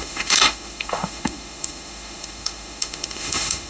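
Light clicks and taps of hard plastic action-figure parts being handled: a painted Transformers arm picked up off a table and set against the figure's torso. One sharper click comes about half a second in, then small scattered clicks.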